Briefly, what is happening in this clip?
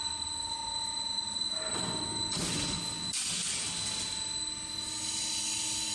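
C strut channel roll forming machine running, its forming rollers and chain drive turning with a steady mechanical whine.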